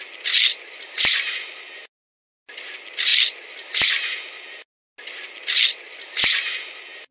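Seismometer signal of the 2014 CNEOS interstellar meteor's impact on the sea off Papua New Guinea, recorded on Manus Island and converted to sound: a two-second hiss with two sharp swells, the second ending in a click. It plays three times in a loop, with short silences between.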